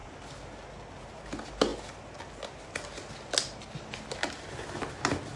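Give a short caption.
Hands pulling on cotton gloves: faint, irregular fabric rustling with scattered sharp little clicks.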